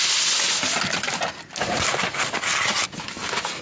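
Plastic air-column bubble wrap rustling and crinkling as a box is slid out of it, with scattered knocks and a thump about two seconds in.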